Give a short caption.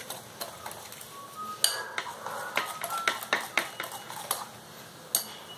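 Metal wire whisk beating a thick gram-flour batter in a glass bowl, its wires clicking and tapping irregularly against the glass as the lumps are whisked out.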